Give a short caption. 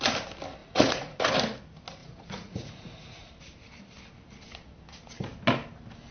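Magic: The Gathering trading cards being slid out of a booster wrapper and flicked through by hand.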